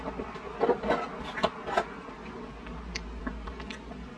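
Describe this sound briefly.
Close-miked mouth sounds of eating soft, sticky chocolate: irregular wet smacks and clicks of chewing and lips.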